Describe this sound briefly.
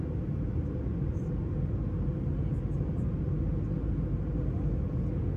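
Jet airliner cabin noise from a seat over the wing: the steady drone of the turbofan engines and rushing airflow, a low, even rumble with no changes.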